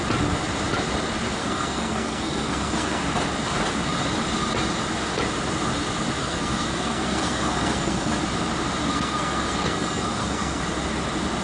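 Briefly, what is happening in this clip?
Train running along the track, heard from an open carriage window: a steady rumble with a faint steady whine and irregular sharp clicks of the wheels over rail joints.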